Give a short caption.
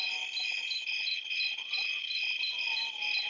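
A steady chorus of insects trilling in a fast, high, pulsing buzz. Fainter, lower calls come and go now and then.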